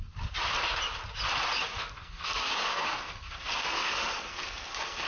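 An old wooden gate being dragged out of dry brush and over dirt, scraping and crackling in repeated pulls about a second apart.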